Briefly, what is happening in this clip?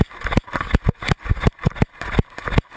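Action camera strapped to a trotting dog.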